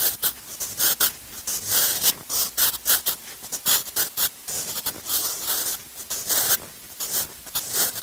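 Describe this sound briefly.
Soft scratching of a Staedtler Mars Lumograph Jumbo 8B graphite pencil on notebook paper: a quick run of short strokes as Korean cursive letters are written.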